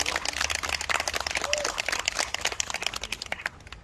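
An audience applauding, the clapping thinning out and dying away near the end.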